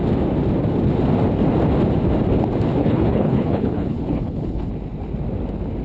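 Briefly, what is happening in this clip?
Wind buffeting the microphone of a bonnet-mounted camera, over a low rumble of a car driving slowly on gravel.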